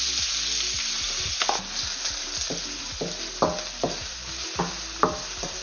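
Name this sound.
frying onion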